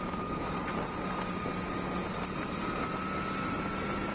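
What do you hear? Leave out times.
A motor vehicle running steadily, with a constant low hum and a higher whine that rises slowly in pitch, over a dense rush of noise.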